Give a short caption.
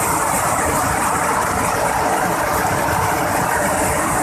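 Waterfall cascading over mossy rock steps: a steady, even rushing of water close by.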